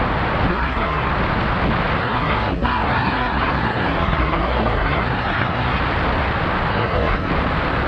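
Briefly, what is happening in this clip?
Wind rushing over the microphone of a motorcycle-mounted camera at riding speed, mixed with the motorcycle's engine and road noise. It runs steadily, with a few brief dips.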